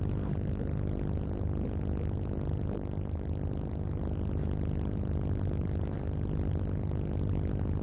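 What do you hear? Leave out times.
Tugboat's diesel engine running steadily, a low even drone heard from on board.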